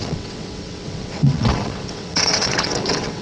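A hooked bass thrashing at the surface beside a boat and being swung aboard on a crankbait: a low thump about a second in, then a short burst of splashing and rattling clicks.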